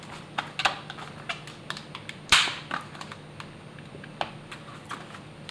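Alienation TCS tubeless tire being muscled onto its BMX rim by hand: irregular clicks and snaps of the rubber bead against the rim, the loudest about two and a half seconds in. The bead is made to fit the rim very tightly.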